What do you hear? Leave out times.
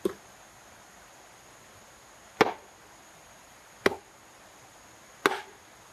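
Machete chopping into green bamboo poles.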